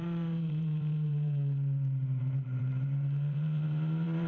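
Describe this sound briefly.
A 125cc supermoto pit bike's single-cylinder engine at racing pace, heard from on board: the pitch climbs again and again under acceleration, breaks off sharply several times as gears change or the throttle is chopped, and sinks as the bike slows into corners.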